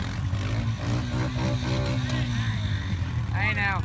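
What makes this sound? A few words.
ATV engine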